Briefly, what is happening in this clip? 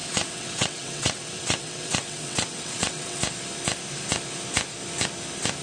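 Cold welding machine set to mode 2.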